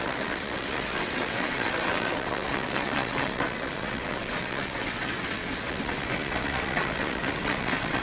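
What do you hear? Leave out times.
Freight train of covered hopper cars rolling past, with continuous rolling noise.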